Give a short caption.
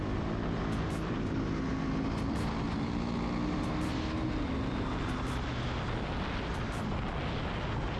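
Heavy wind rush over the microphone of a motorcycle riding at highway speed, with the KTM Duke 390's single-cylinder engine running underneath.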